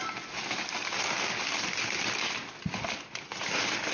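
Newspaper and plastic wrappers rustling and crinkling as hands rummage through a cardboard box of trash, with a dull knock about three seconds in.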